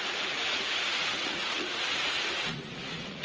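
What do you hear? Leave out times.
Steady rain falling throughout.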